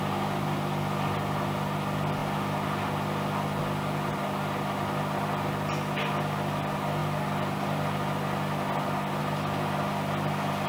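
Miele W1 Classic front-loading washing machine spinning its drum at a steady speed, an even motor hum with no change in pitch.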